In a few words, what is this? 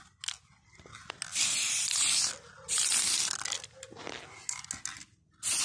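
spray can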